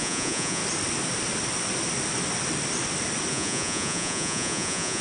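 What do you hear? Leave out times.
Jungle ambience track: a steady, high chorus of insects trilling over the even hiss of small rapids.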